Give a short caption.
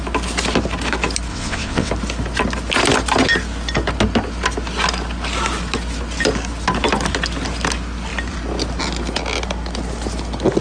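Irregular clicks, knocks and rattles as a Mazda Miata's plastic interior trim panel is handled and fitted back into place.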